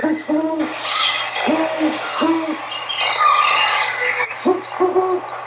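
Great horned owl hooting: a series of short, low hoots, with faint higher bird chirps behind them.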